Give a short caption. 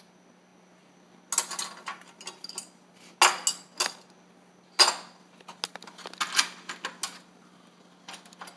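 Cordless drill run in brief bursts while fitting blind-mounting hardware, with sharp clicks and knocks from handling the drill, screws and bracket. A faint steady low hum sits underneath.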